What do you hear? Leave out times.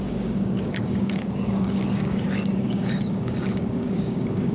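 Spinning rod and reel worked through a jerkbait retrieve.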